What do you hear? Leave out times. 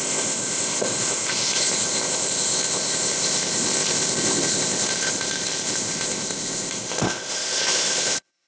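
Fish pieces coated in turmeric sizzling in hot oil in an iron wok, with a spatula stirring and scraping against the pan.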